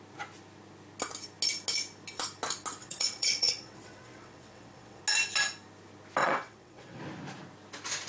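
Kitchenware clinking as chopped parsley is tipped from a ceramic ramekin into a china bowl. There is a quick run of sharp clicks and taps for a couple of seconds, then a few louder single knocks, and a softer patter of taps near the end.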